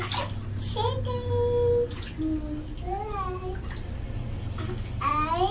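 A toddler babbling in short high-pitched bursts, with one drawn-out note about one and a half seconds in, while bath water laps and splashes around her.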